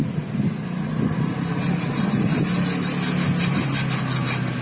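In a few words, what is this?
pruning saw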